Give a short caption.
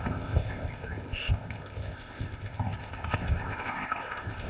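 Scuba diver breathing through a regulator underwater.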